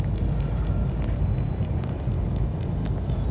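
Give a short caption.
Steady deep rumble of a giant bucket chain excavator, with faint scattered metallic ticks and a couple of brief faint squeals above it.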